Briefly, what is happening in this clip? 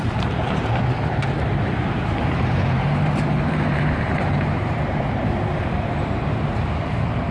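Street traffic: a vehicle driving past.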